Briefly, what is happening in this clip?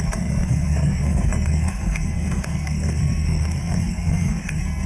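Off-road vehicle's engine running at low revs while crawling over rocks, picked up close through a hood-mounted camera: a low rumble that swells and eases with the throttle, with scattered knocks and clunks as the tyres and chassis go over the rocks.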